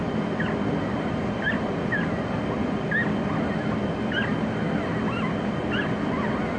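Newborn Havanese puppies squeaking and whimpering, a dozen or so brief high-pitched squeaks scattered irregularly, the loudest about one and a half and two and a half seconds in.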